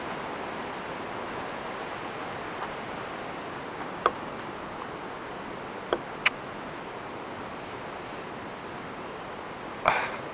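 Steady rushing of a creek's flowing water, an even hiss-like noise, with a few faint short clicks in the middle and a brief louder sound near the end.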